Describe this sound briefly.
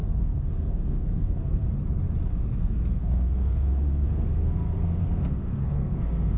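Suzuki Mehran's small three-cylinder engine and road noise heard from inside the cabin while driving: a steady low drone whose pitch shifts with speed.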